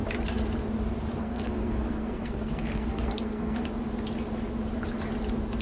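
Thick, creamy stroganoff sauce with beef and mushrooms being stirred in a skillet: soft wet squishing with scattered light clicks of the utensil against the pan, over a steady low hum.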